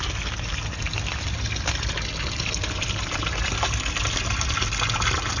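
Water pouring steadily from a broken pipe, a continuous splashing trickle that grows a little louder toward the end.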